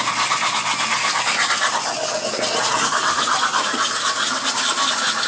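People brushing their teeth with manual toothbrushes: a steady wet scrubbing of fast, even back-and-forth strokes.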